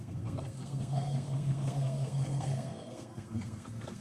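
Fishing boat's engine running, with its steady hum louder for about two seconds in the middle.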